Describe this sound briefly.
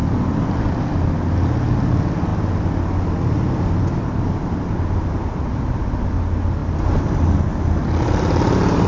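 Harley-Davidson V-twin motorcycle engine running steadily at cruising speed inside a road tunnel.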